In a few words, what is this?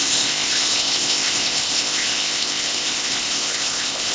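water tap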